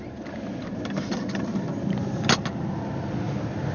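A few sharp clicks from hands on the truck's dashboard and steering-column controls, the loudest about two and a half seconds in, over a steady low hum in the cab.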